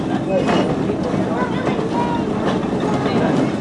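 Passenger railway coach rolling along the track, heard from inside the coach: a steady rumble and clatter of wheels on rail.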